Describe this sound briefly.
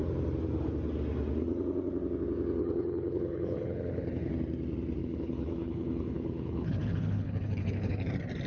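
Shelby GT500's supercharged V8 running loudly at low revs as the car drives slowly away.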